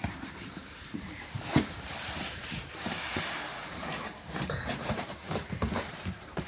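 Cardboard box rustling and scuffing on carpet as it is handled, with scattered small knocks and a soft hiss in the middle.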